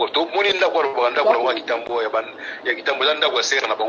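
Speech only: a person talking continuously, with no other sound standing out.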